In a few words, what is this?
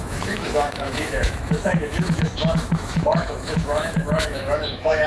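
phone typing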